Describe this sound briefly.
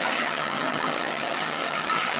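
A BR Class 50 diesel-electric locomotive hauling a passenger train past, its English Electric engine running and its wheels clattering over the rail joints.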